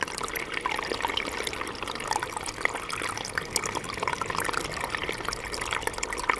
Source-Seine, France - Seine spring
The Seine river is 777,6 km long. This is here the sound of the countless streamlets which nourish the river. Water gushes from holes near every walk path.